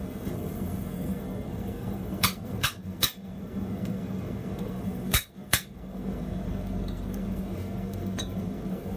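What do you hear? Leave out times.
Hand hammer blows on steel as a drift is driven into a red-hot ring of heavy pipe on a steel block.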